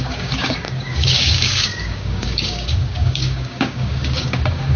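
Water splashing and dripping, with a short splash about a second in and scattered light clicks, as water is scooped from a bucket over a fish being cleaned.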